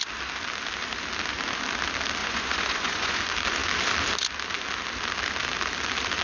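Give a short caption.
Heavy, steady rain hissing.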